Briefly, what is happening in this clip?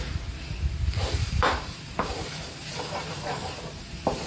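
Wooden spatula stirring thick moong dal halwa in a nonstick frying pan: a soft scraping and faint sizzle of the ghee-rich mass, broken by a few sharp knocks of the spatula against the pan.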